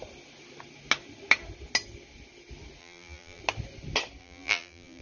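Sharp knocks or taps, about two a second, in two short runs: three about a second in, then four more after a pause.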